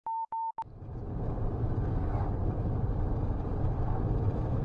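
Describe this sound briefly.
Car dashcam audio of a collision with a wheel loader.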